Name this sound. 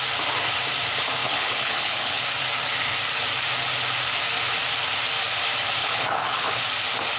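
frying food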